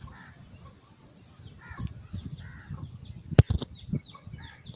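Two sharp metallic clicks about three and a half seconds in, from a ring spanner working on a motorcycle's oil drain bolt, over low handling rustle. Faint bird chirps in the background.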